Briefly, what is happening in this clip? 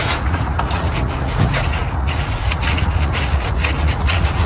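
Gloved hand rubbing and scraping against plastic and metal parts in a car's engine bay.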